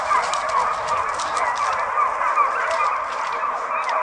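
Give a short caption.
A pack of deer hounds baying as they run a deer, many overlapping voices in an unbroken chorus.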